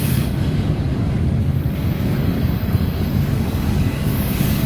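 CSX double-stack intermodal freight train rolling past, its container-laden well cars making a steady low rumble on the rails. A thin high hiss joins in near the end.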